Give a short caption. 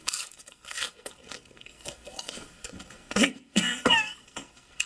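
Close-up chewing of crispy, sauce-coated fried chicken, with small crunching clicks.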